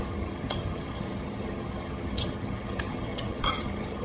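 A metal spoon clinking about five times against a glass mixing bowl while stirring thick macaroni salad; the loudest clink comes near the end.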